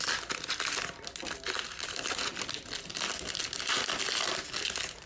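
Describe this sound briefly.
Foil wrapper of a 2019-20 Panini Illusions basketball card pack being torn open and crinkled as the cards are pulled out, a dense run of crackling and rustling.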